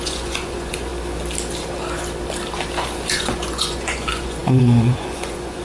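A person chewing a bite of chicken wing, with scattered soft clicks and smacks, and a short hummed "mm" about four and a half seconds in.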